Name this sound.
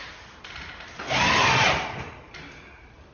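drill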